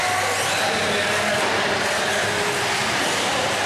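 Several 1/8-scale RC off-road buggies racing together, their motors making a high whine that keeps rising and falling in pitch as they speed up and slow down around the track.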